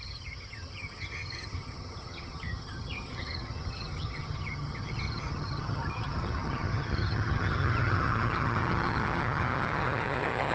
Early in the morning next to the road, Insects, Chicken cry, Facing the reservoir, Dog sounds, A variety of birds call, traffic sound, Binaural recordings, Sony PCM D100+ Soundman OKM II
Miaoli County, Taiwan, 19 September 2017